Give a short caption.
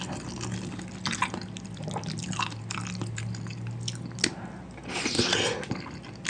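A plastic spoon mixing rice into budae-jjigae stew with butter in a metal bowl: wet, sticky squelching with many short clicks of the spoon against the bowl.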